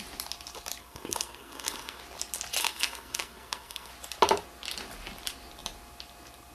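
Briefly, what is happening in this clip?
Small plastic Shopkins blind bag crinkling and tearing as it is pulled open by hand from a small cut hole, in irregular crackles.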